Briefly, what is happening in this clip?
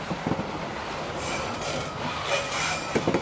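Freight train of boxcars rolling past at close range: steady rumble of steel wheels on the rails, with irregular clacks and knocks as the wheels pass rail joints and the cars jostle.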